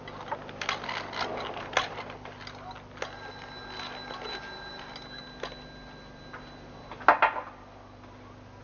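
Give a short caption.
A wooden pepper mill grinding in short crackly bursts.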